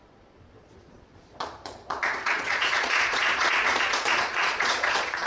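Audience clapping: quiet at first, then applause breaks out about one and a half seconds in and dies away near the end.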